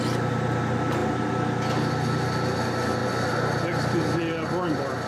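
Metal lathe running steadily while an 11/16 twist drill fed from the tailstock drills into a spinning steel blank, with a constant motor and gear hum. Short wavering squeals from the cut come between about four and five seconds in.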